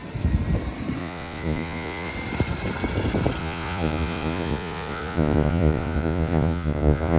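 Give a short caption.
Mack MRU rear-loader garbage truck pulling away and accelerating.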